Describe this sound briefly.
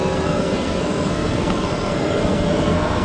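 Airbus H145's twin Safran Arriel 2E turboshaft engines and rotor running up after start, heard from inside the cockpit.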